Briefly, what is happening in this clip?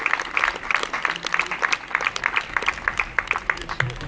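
Sparse applause from a small audience.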